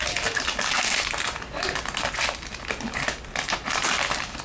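Foil wrapper of a 2010-11 SP Authentic hockey card pack crinkling as it is pulled open by hand, in irregular bursts that are loudest at the start and again about four seconds in.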